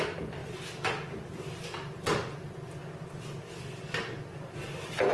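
Hand-lever fluting tool crimping flutes into the flange of an aluminium wing rib, one stroke after another: five sharp clunks at uneven spacing, the last the loudest. Each stroke enlarges a flute to straighten the bowed rib.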